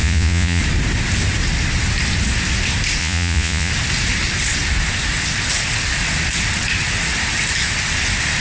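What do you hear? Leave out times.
Heavy thunderstorm rain pouring steadily onto a pool and paver patio.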